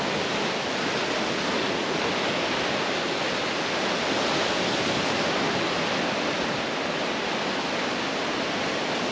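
Rough sea surf breaking on rocks and around the jetty, a loud, steady rush of water without letup.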